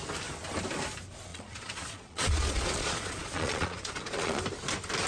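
Plastic trash bags and paper shopping bags rustling and crinkling as rubbish in a dumpster is rummaged through, with a loud thump about two seconds in.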